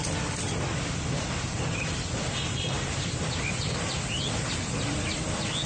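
Birds chirping in short high calls over a steady outdoor hiss, from about one and a half seconds in. Two sharp clicks sound just after the start.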